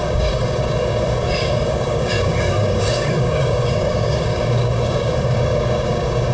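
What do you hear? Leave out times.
Steady low hum of room background noise, with faint, indistinct voices now and then.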